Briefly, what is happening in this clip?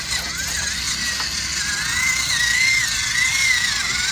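Electric motor and gearbox of a 1:16 scale WPL B36 RC truck whining, the pitch rising and falling with the throttle as it crawls over rock.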